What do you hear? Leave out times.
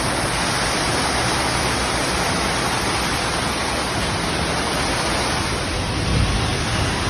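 Steady rushing and splashing of water falling down a rock-wall waterfall.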